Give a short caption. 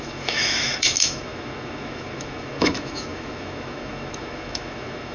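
CIVIVI Vision FG folding knife being flicked open and closed by hand: sharp metallic clicks as the blade snaps out and locks, and as it shuts.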